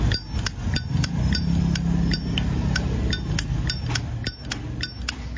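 Silver-plated Zippo lighter's hinged lid flicked open and snapped shut over and over. Each flick gives a sharp metallic click with a short ring, about three a second.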